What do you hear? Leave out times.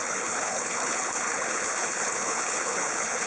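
Geyser fountain's water jets spraying and splashing back into the rock basin.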